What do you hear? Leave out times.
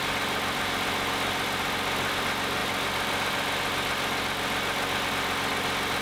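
Toyota 3.5-litre 2GR-FE V6 with about 87,000 miles on it, idling steadily. The engine note stays even throughout, with no revving.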